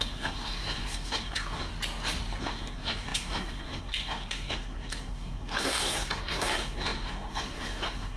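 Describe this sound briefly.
Close-up eating sounds of bamboo shoots: many small bites, chewing clicks and wet mouth noises, with a few longer tearing sounds as fibrous strips are peeled off a shoot by hand. A steady low hum runs underneath.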